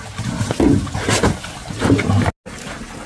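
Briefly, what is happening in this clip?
Water running and splashing.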